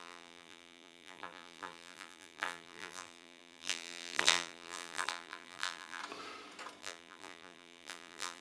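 Irregular light clicks and taps of hands working on parts inside an opened stereo amplifier, the loudest about halfway through, over a faint steady hum.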